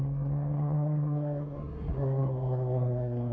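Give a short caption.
Chrysler 200's 3.6 L Pentastar V6 through an Apexi N1 aftermarket exhaust, heard right at the tailpipe while driving. The exhaust note repeatedly climbs under acceleration and drops sharply at each gear change.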